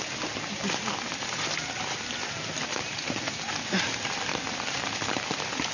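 Rain falling steadily on leafy vegetation, an even hiss with scattered sharp ticks of drops and small snaps and rustles among the plants.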